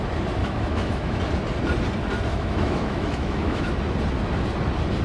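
Tank cars of a freight train rolling past, a steady rumble of steel wheels on the rails with a few faint clicks.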